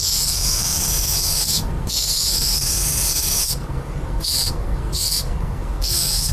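Aerosol spray paint can spraying in strokes onto a wall: two long hisses of about two seconds each, then three short bursts in the second half, over a steady low background rumble.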